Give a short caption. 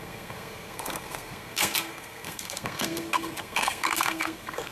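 Keys of a 1941 Smith-Corona manual typewriter being typed in quick bursts of sharp clicks, with short pauses between runs.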